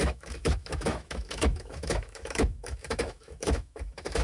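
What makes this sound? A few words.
cat scratching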